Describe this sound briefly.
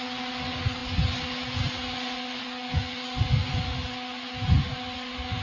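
Room tone during a silent pause: a steady low hum with a faint hiss, broken by a few soft, low thumps.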